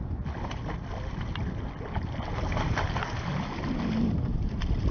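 Water splashing as a hooked brown trout thrashes at the surface and is scooped into a landing net, a busy run of short splashes.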